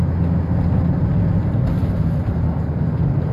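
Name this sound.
car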